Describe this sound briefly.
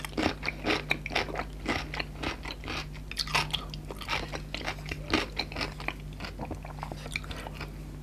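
Close-miked chewing and biting of crunchy food.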